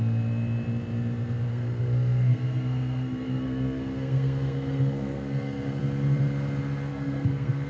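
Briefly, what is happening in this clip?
Honda Today 50 cc scooter's single-cylinder four-stroke engine while riding, heard from inside its under-seat storage compartment.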